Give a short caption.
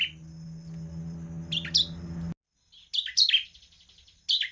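Bar-winged prinia (ciblek) singing.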